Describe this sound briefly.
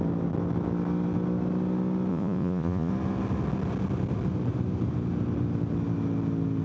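Motorcycle engine under way, heard from on board, its pitch rising and falling as the rider accelerates and slows.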